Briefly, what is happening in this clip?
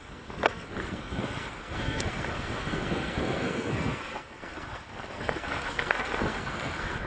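Wind rushing over an action camera's microphone while an Ibis Mojo HD3 mountain bike rolls down a dirt singletrack, with an uneven rumble and rattle from the tyres and bike over the trail.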